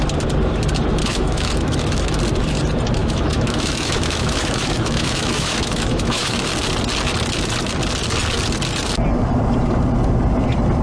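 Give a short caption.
Wind rushing over the microphone with a low vehicle rumble and scattered ticks of rain.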